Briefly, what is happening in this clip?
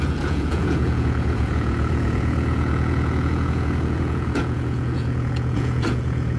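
Swaraj 735 FE tractor's diesel engine working hard under load in deep sand.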